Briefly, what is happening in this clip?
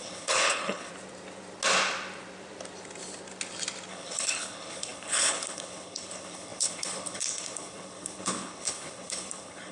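Irregular clicks, taps and knocks of an opened laptop's plastic chassis and parts being handled with a small screwdriver and fingers while cables are routed into it. A low steady hum runs underneath.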